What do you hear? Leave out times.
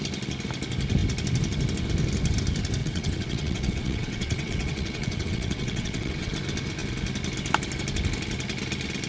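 Paramotor engine idling steadily.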